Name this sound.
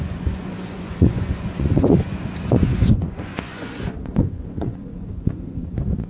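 wind noise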